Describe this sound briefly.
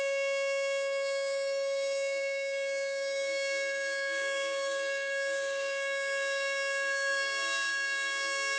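Federal Sign & Signal Thunderbolt 1000 rotating outdoor warning siren sounding the steady alert tone.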